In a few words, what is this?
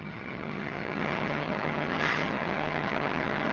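freight train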